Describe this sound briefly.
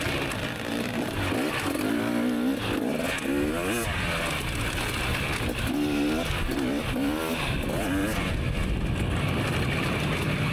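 Motocross bike engine revving up and dropping off again and again through gear changes and corners on a full-throttle lap, heard from on board the bike.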